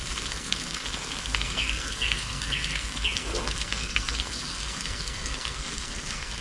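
A small waterfall trickling and splashing down, a steady hiss of falling water. A bird calls four short quick notes about one and a half seconds in.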